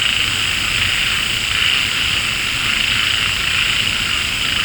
茅埔坑溼地, 南投縣埔里鎮桃米里 - Frogs chirping
Frogs chirping, In Wetland Park
Nantou County, Puli Township, 桃米巷11-3號, 11 August 2015, ~20:00